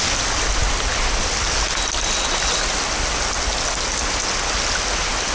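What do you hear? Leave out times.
Steady rush of a wide, fast river flowing over stones.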